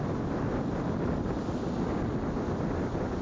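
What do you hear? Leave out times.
Steady wind rushing over the microphone, mixed with the wash of small waves breaking in the surf.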